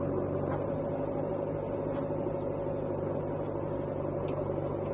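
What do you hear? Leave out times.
Diesel engines of a JCB backhoe loader and tractors running steadily, with a constant whining tone over the engine drone.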